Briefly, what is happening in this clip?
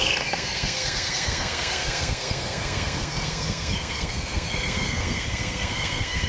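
Electric go-karts lapping an indoor track, heard onboard: motor whine rising and falling in pitch with speed through the corners, and tyres squealing on the track surface from time to time.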